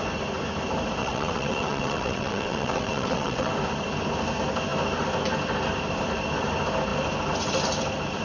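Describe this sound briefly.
Wood lathe running while a fingernail-ground bowl gouge cuts the spinning wooden bowl, a steady shaving and scraping that comes and goes in patches as the cuts are taken.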